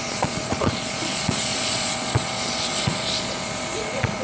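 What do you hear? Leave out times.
A ball slapping and thudding several times at irregular intervals as it is thrown, caught and bounced on an asphalt driveway, over a steady mechanical hum.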